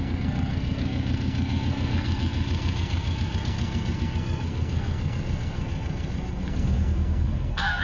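A vehicle engine idling with an even low beat, swelling a little louder about six and a half seconds in. There is a single short knock just after the start.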